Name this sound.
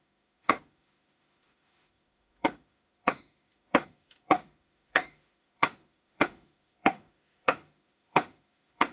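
hammer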